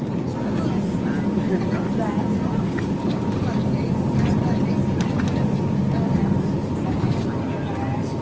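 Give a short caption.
Steady low rumble of a tour coach's engine and road noise heard from inside the passenger cabin, with a thin steady whine and faint passenger chatter.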